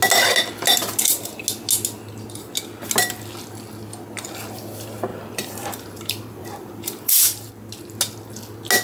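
Metal tongs clinking and scraping against a glass mixing bowl while tossing moist shredded chicken, in scattered taps with a quieter stretch in the middle; the loudest clink comes about two-thirds of the way through.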